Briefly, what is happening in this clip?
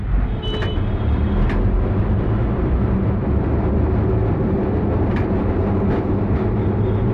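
Electric tram running along street rails, heard from inside the car: a loud, steady rumble and rattle with a low hum, and a few sharp clicks and knocks from the wheels and body.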